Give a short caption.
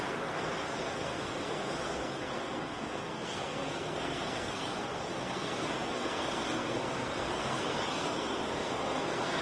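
Condensed-aerosol fire suppression unit discharging into a compartment with a burning diesel pool fire.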